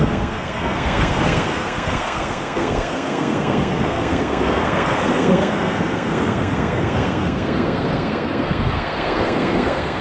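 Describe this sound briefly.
Whitewater rapids rushing loudly around a kayak, with splashing from the paddle strokes, heard from close on the water.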